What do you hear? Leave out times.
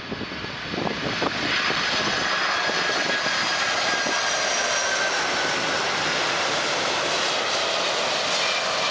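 Boeing 747-400 jet airliner on landing approach flying low overhead.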